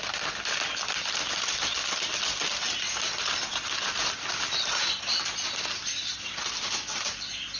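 Scissors cutting across the top of a plastic bird-seed sack: a rapid run of sharp snips and crunches of the plastic, thinning out after about five seconds.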